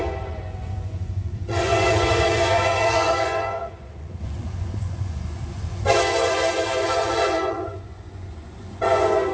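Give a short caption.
A Nathan K5LA five-chime locomotive air horn, lightly quilled, sounding a string of blasts: mostly long.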